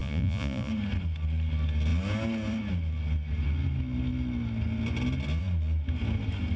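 Off-road buggy's engine running under throttle, its pitch rising and falling as it revs up about two seconds in and again before the sixth second, with scattered knocks and rattles from the ride.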